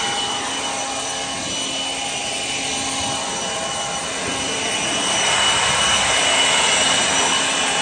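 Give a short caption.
Cordless leaf blower running steadily, a rush of air with a whine through it, blasting leaves and mulch across the ground.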